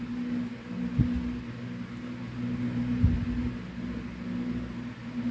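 Steady low electrical hum, with two soft low knocks, about a second in and past three seconds, as multimeter test probes and motor winding leads are handled.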